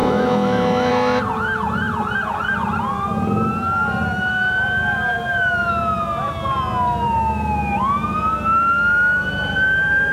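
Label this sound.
fire engine siren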